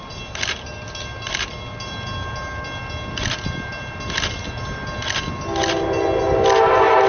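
Approaching locomotive's air horn sounding one chord for a little over two seconds, starting about six seconds in. Before it, a faint ringing strike repeats about once a second.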